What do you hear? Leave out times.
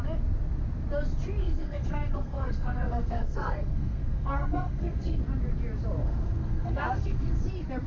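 Steady low rumble of a moving tour coach's engine and road noise, heard from inside the passenger cabin.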